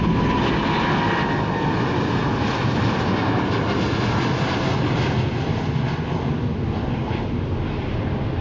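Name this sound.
jet airliner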